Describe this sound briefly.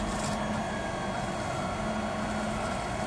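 Freebot 3D printer running a print: its stepper motors whine in a pitch that rises and falls as the print head traces the part, over a steady whir from the cooling fan.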